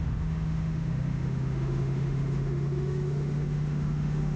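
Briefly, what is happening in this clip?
Factory Five GTM's Corvette Z06 V8 engine, heard from inside the cabin while driving.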